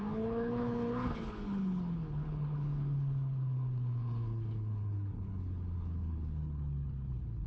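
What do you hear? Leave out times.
Turbocharged 1.8-litre four-cylinder engine of a Mk2 Golf GTI driving.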